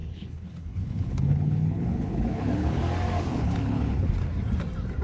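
1997 Chevrolet Silverado Z71's 350 Vortec V8 pulling in four-low on a muddy trail, revving up about half a second in, rising in pitch for a couple of seconds and then holding, over a broad hiss of tyres churning through wet mud.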